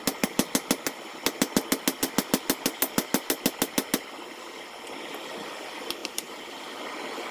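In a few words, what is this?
hammer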